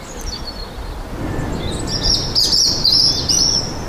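Outdoor ambience of small birds calling over a low background rumble. Their chirps are faint at first and become a brighter, quick run of high chirps in the second half.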